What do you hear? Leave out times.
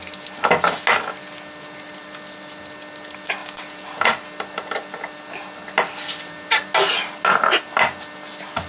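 Rusty antique pepperbox pistol parts and a screwdriver being handled on a wooden bench: scattered metallic clinks, taps and light knocks, in irregular clusters. A faint steady hum runs underneath.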